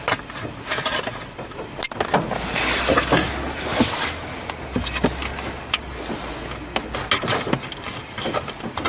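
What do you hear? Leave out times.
Small sharp plastic clicks, taps and scrapes at irregular intervals as a screwdriver pries red plastic retainer clips out of a hard plastic windshield-cover housing. Hands handle the plastic parts.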